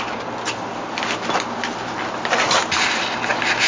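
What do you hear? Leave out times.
Irregular soft rustling and scraping of a person moving about close to the microphone, over a faint steady low hum.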